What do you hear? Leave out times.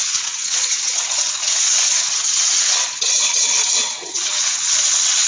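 Scratchy metal-on-ceramic rubbing and light clinking as a nut is turned by hand onto a basin mixer's brass fitting through the tap hole of a ceramic wash basin.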